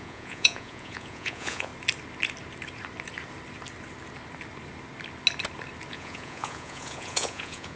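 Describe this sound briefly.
A cat chewing raw salmon from a plate: scattered soft chewing clicks and smacks over a faint steady hum.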